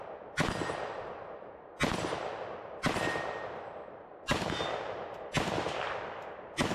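Romanian SAR2 AK74 rifle in 5.45x39 firing about seven semi-automatic shots at a steady pace, roughly one every second and a quarter, each with a sharp crack and a long echoing decay. A faint ring from the struck AR500 steel targets follows several of the shots.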